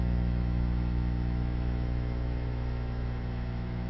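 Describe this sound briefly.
Steady low electrical hum with a stack of overtones over a faint hiss; no other sound.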